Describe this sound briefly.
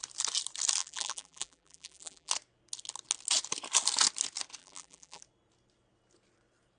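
Hockey trading cards being handled and sorted.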